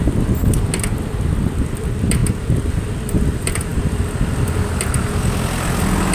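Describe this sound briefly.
Wind buffeting the microphone while riding along a road: a steady low rumble, with a few light clicks scattered through it.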